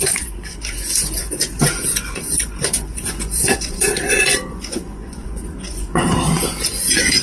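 Knife and fork clicking and scraping on a plate as food is cut, in scattered short strokes.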